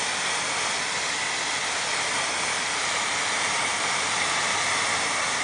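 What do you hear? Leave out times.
Handheld hair dryer blowing steadily over a wet watercolour painting to dry the paint.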